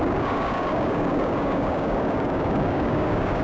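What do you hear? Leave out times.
Go-kart engine running hard, heard from on board the kart, its revs rising and falling as it brakes and accelerates through the corners, over a constant rush of noise.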